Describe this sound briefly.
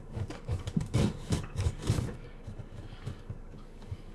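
A dull knife scraping and cutting through thick layers of packing tape on a cardboard box.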